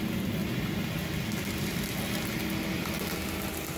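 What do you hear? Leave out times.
Homemade RC lawn mower running: a 775 brushed motor spins 3D-printed blades through grass with a steady hum, over a constant crackle with many small ticks.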